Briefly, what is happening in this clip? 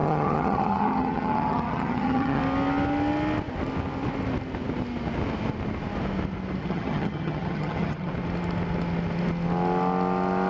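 Yamaha R1 superbike's inline-four engine under hard acceleration, heard from an onboard camera.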